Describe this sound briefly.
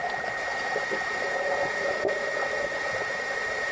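Muffled underwater ambience picked up by an underwater camera: a steady high whine under a low wavering hum.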